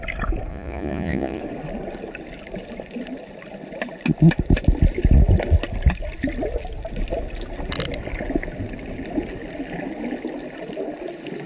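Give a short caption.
Muffled gurgling and sloshing of water heard underwater through a GoPro's waterproof housing.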